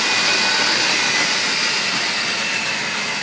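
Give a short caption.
Model railway train running on the layout: a steady electric motor hum and wheels rolling on track as a rake of tank wagons passes.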